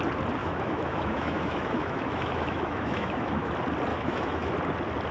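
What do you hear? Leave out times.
A fast river flowing: a steady, unbroken rush of water.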